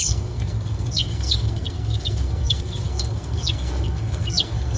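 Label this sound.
chick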